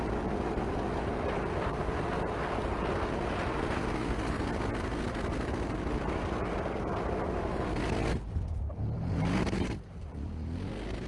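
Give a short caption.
Audi RS6 Avant's twin-turbo V8 revving hard as the car drifts on loose dirt, with spinning tyres and spraying gravel making a dense hiss.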